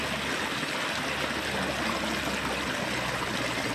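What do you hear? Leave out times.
Natural hot-spring water running and splashing over rocks in a shallow stream channel: a steady rushing.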